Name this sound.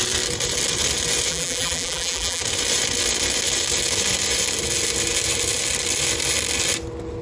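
welder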